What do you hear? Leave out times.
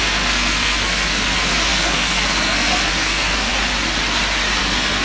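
Automatic metal-polishing machine running, its large polishing wheel spinning against a cast metal part: a loud, steady noise.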